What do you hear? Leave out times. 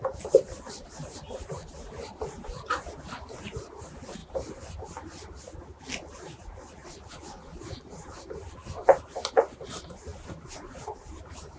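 Whiteboard eraser rubbing across a whiteboard in irregular wiping strokes, clearing marker writing, with a few sharp knocks on the board.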